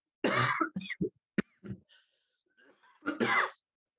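A man coughing and clearing his throat: a loud cough about half a second in, a few short throat-clearing sounds after it, and another cough near the end.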